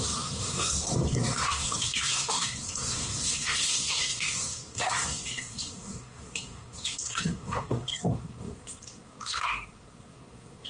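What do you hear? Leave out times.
Raw rice being washed by hand in a metal pot in a stainless steel sink: water swished through the grains.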